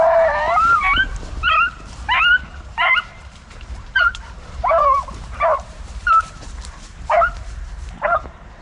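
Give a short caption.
Beagle pack baying on a trail: a string of short, high yelping barks.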